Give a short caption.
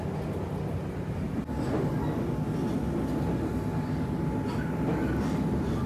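Passenger train running on the rails, heard from inside the coach: a steady loud rumble of wheels and track.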